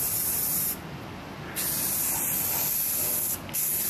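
Rust-Oleum gloss clear aerosol can spraying clear coat in short passes: a high hiss for about a second, a brief stop, a longer hiss of nearly two seconds, then another quick stop before it starts again near the end.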